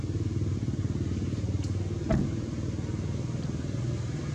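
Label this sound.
vehicle engine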